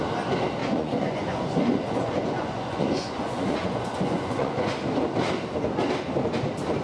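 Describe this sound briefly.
Aoimori Railway 701-series electric train running at speed, heard from inside the passenger car: a steady rumble of wheels on rail, with irregular clicks as the wheels pass over the track.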